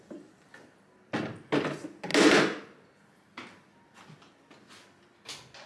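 Household handling sounds: several short knocks and clunks, then a louder rush of noise lasting under a second about two and a half seconds in.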